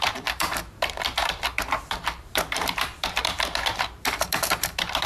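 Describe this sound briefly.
Fast, continuous keyboard typing.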